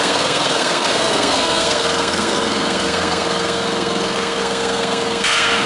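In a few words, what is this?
outboard motor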